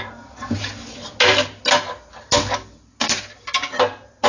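Aluminium pressure cooker clanking on a gas stove's pan support as it is set down and shifted into place, mixed with the clicks of the burner being lit: a string of irregular sharp clicks and metal knocks.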